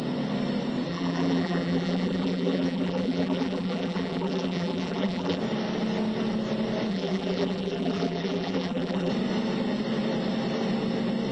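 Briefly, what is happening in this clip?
Condensed aerosol fire-suppression generator discharging into the test enclosure.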